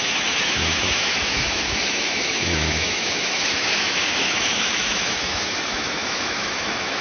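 Steady rush of water from a stream and waterfall pouring over rocks.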